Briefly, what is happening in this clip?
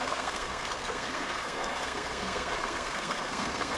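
Shallow mountain stream running over rocks beside the microphone: a steady, even rush of water.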